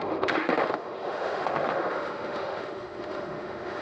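Skateboard wheels rolling on asphalt, with a few sharp knocks from the board striking the ground: a cluster about half a second in, the loudest of them near the one-second mark, and two more a little before two seconds.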